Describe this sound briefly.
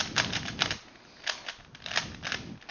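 3x3 Rubik's cube being turned fast in a speedsolve: rapid runs of plastic clicking and clacking as the layers snap round, in clusters with brief pauses between them.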